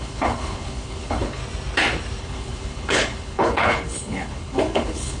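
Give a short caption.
Scattered knocks and clacks of food containers being picked up and set down while produce is gathered to go back into the fridge, about a dozen in all.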